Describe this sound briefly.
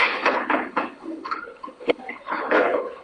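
Electrical wires being handled at an open metal distribution board: scattered clicks and rustling scrapes as the wires are pulled and rub against each other and the enclosure.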